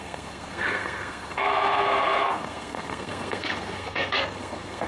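Electric servant's call buzzer sounding: a faint short buzz, then a loud steady buzz lasting about a second. A few sharp clicks follow near the end.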